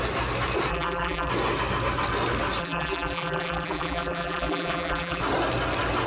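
HO scale model freight cars rolling along hand-laid track, their wheels clicking over the rail joints about once a second over a steady low hum.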